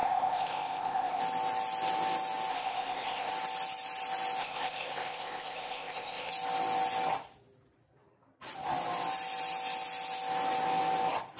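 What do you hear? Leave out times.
MHLD 358C 1800 W electric pressure washer running in several bursts: a steady motor whine under the hiss of the water jet striking a metal door and concrete floor. The motor starts and stops with the spray gun's trigger.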